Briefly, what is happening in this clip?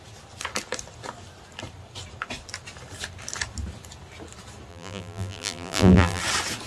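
Handling noises with no speech.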